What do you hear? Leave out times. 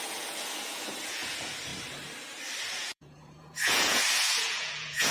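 Compressed air hissing hard out of an LHB coach's emergency brake valve under the coach after the passenger alarm handle has been pulled: the brake pipe is venting to put on emergency braking.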